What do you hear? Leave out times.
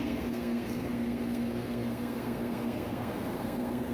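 Steady machine-shop running noise: a continuous hum with a low droning tone and a noisy hiss over it.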